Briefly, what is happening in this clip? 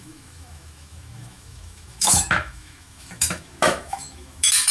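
Metal spoon knocking and scraping against a stainless steel pot while mashing potatoes, in irregular clinks of varying loudness.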